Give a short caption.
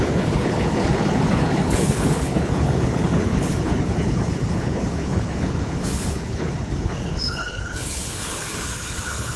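R62A subway train arriving on an elevated track.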